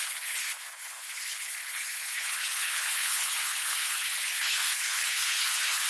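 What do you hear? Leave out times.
Rushing river rapids.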